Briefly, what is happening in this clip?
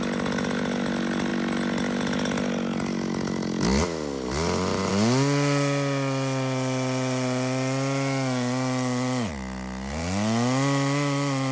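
McCulloch two-stroke chainsaw running at steady high revs.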